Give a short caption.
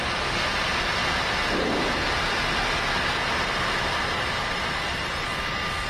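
Steady rush of airflow and jet engine noise on the flight deck of a Boeing 747-400 in flight, with a thin steady whine over it.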